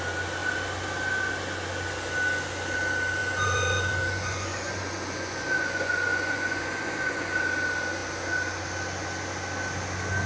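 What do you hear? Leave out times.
Tracked rotary drilling rig running steadily: a low engine hum with a constant high-pitched whine over it.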